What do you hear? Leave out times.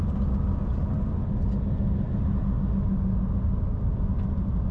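Volvo semi-truck's diesel engine and tyre noise droning steadily inside the cab while driving.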